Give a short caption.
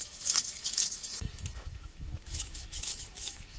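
Fish being scaled by hand against a curved fish-cutting blade: a scatter of short, scratchy rasps as the scales are scraped off.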